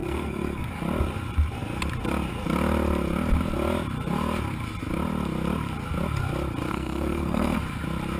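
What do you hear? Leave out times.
Dirt bike engine running and revving up and down as the bike is ridden over a rough dirt trail, heard from on the bike.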